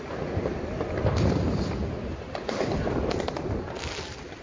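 New Year's Eve fireworks and firecrackers going off all around: a jumble of sharp bangs and crackles at irregular moments over a continuous low rumble.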